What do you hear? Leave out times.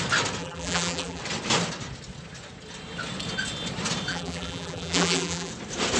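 Road traffic on a bridge.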